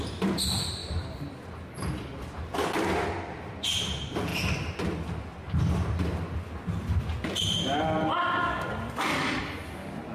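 A squash rally: the ball smacked by rackets and thudding off the court walls at irregular intervals, with sharp squeaks of court shoes on the wooden floor, echoing in a large hall. A voice calls out near the end.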